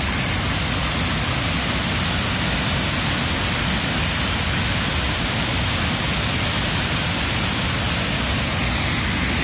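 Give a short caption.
Waterfall.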